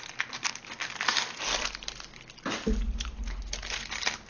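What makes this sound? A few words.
wrapper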